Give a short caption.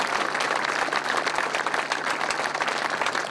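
Audience applauding.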